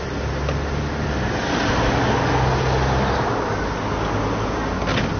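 A passing motor vehicle: engine hum and road noise swelling to a peak about one and a half to two and a half seconds in, then fading. Two light clicks from the plastic steering-column shroud being fitted, one near the start and one near the end.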